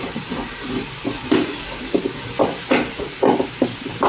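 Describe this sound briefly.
Screwdriver working a terminal screw on a two-pole circuit breaker.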